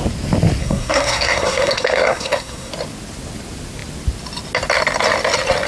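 Small hard objects, a handful of little orange balls, rattling and clattering together in a hand and against a bowl, in two bursts of about a second and a half each, after a low rumble of handling.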